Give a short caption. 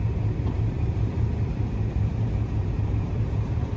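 Diesel-hauled heritage train of coaches rolling slowly past, a steady low rumble of engines and wheels with occasional clicks.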